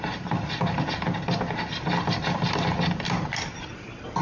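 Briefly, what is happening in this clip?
Screwdriver turning in the screws of an Intel NUC mini PC's bottom cover, loosening them: the metal tip scrapes and rubs in the screw heads.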